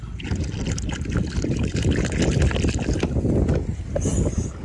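Wind buffeting the microphone at the seashore: a loud, steady low rumble with many small crackles through it.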